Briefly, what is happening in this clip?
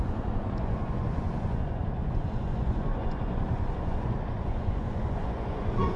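Kawasaki Z400 parallel-twin engine heard from the rider's seat.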